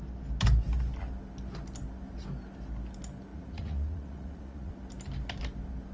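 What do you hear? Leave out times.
Computer keyboard keys clicking in scattered, irregular taps and small clusters.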